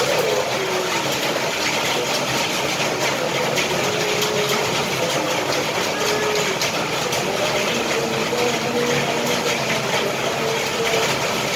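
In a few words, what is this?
mechanical hum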